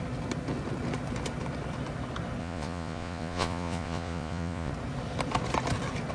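Fingers handling and turning a small cardboard toy box: scattered light taps and scrapes, a few bunched together about two-thirds of the way in, over a steady low hum.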